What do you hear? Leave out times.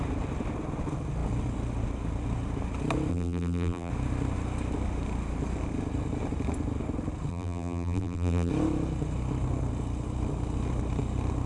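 Enduro motorcycle engine running.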